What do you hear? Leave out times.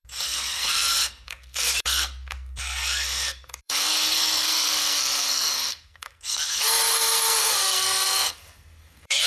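An electric drill running in short stop-start bursts, drilling into a steel bar held in a vise.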